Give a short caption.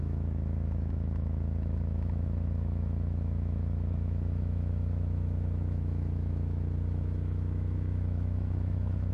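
Ducati Scrambler 1100's air-cooled L-twin running through a Termignoni exhaust while riding, heard from on the bike. The engine note steps up and down in pitch several times as the throttle and revs change.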